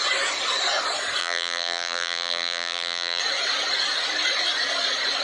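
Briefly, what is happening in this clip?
Homemade helicopter running on the ground with its main and tail rotors spinning: a loud, steady mechanical noise.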